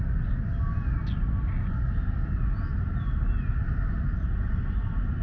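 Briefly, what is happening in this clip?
Outdoor ambience: small birds giving short chirps here and there over a steady low rumble and a constant background hiss.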